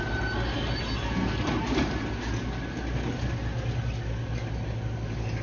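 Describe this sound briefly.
Diesel farm tractor engines running steadily, a low even drone, as a John Deere tractor pulls a laden trolley away.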